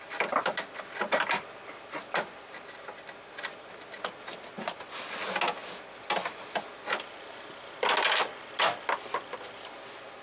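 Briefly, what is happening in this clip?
Hand tools working on engine parts: scattered clicks, clinks and knocks of metal, some in quick runs.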